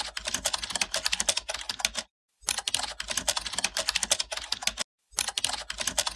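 Rapid typing on a computer keyboard, a dense stream of key clicks in three runs of about two and a half seconds each, cut apart by two brief moments of dead silence.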